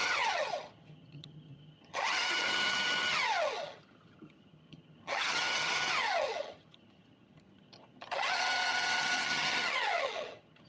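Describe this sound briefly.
Husqvarna T540i XP battery top-handle chainsaw making a series of short marking cuts into a log.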